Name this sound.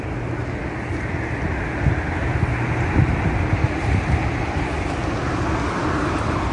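wind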